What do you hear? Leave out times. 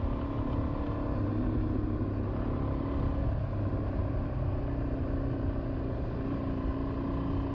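Motorcycle engine running under way on a dirt road.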